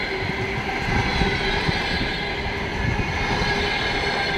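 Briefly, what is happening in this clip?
Freight wagons (gondolas, flatcars and boxcars) rolling past close by: a continuous rumble and clatter of wheels over the rails.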